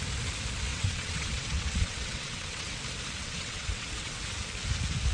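Ground-level fountain jets spraying and splashing onto wet paving stones, a steady hiss. Irregular low rumbling runs underneath and swells near the end.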